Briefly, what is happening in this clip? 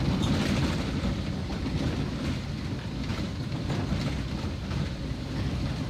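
Car driving on a wet, unpaved dirt road, heard from inside the cabin: a steady low rumble of tyres and engine with many small knocks from the rough surface.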